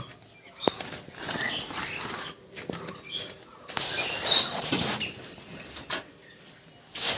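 Footsteps and rustling of someone walking, with short bird chirps now and then.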